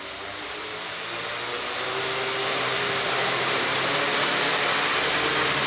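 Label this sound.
drone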